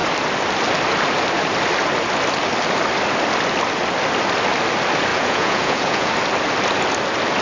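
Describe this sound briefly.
Shallow river rapids rushing over rocks, heard from right at the water's surface: a steady, unbroken splashing rush.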